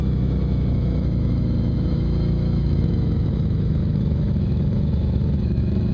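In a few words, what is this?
ATV engine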